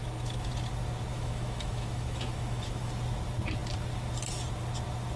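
A few faint clicks and a brief rustle from hands handling small die-cut paper pieces and a bottle of craft glue, over a steady low hum.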